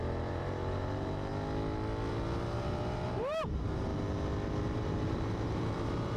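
Royal Enfield Continental GT 650's parallel-twin engine running through an Offtrails Hyperstroke S1 Pro aftermarket exhaust with its dB killers removed, accelerating under way. The note is loud and bassy and climbs steadily in pitch, breaks off briefly about three seconds in, then runs on at steadier revs.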